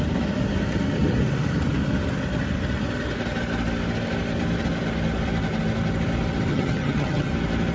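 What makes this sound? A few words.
aircraft engine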